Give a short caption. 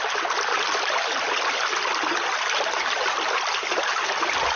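Shallow stream water running over stones beside an edge of ice, a steady babble made of many small splashes and bubbles.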